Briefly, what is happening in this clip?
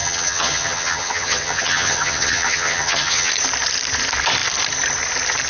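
Playback of amplified close-miked ant recordings from rainforest leaf litter: a dense crackle of clicks and scratches over a hiss.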